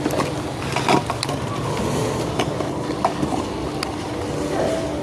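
Outdoor ambience: a steady low hum under a faint hiss, with scattered sharp clicks and taps and a couple of brief short tones about four and a half seconds in.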